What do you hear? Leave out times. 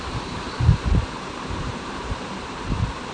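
A few dull low thumps, about five, spread over a faint steady hiss.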